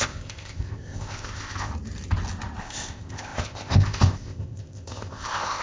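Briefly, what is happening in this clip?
Wind-up mini fishing game toy running.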